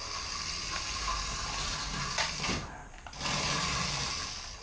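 Toy RC race car's small electric drive motor and gears whirring as it drives on a hardwood floor. There is a click about two and a half seconds in, and the whir drops out briefly just after before picking up again.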